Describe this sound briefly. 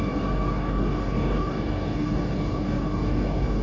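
Inside an SMRT C830C metro train running through a tunnel: a steady rumble of wheels and running gear, with the electric whine of the drive falling slowly in pitch as the train slows for the station.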